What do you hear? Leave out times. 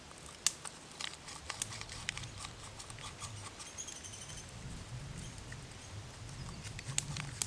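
Instant coffee being poured and stirred in an enamel camp mug: scattered small clicks, taps and scrapes against the mug, over a low steady rumble. A few short, faint, high chirps come now and then.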